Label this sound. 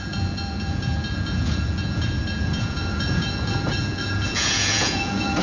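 passenger train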